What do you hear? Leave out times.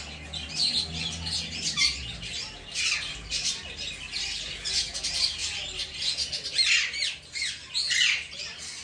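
Birds chirping and squawking over and over, many short calls overlapping, with a steady low hum underneath.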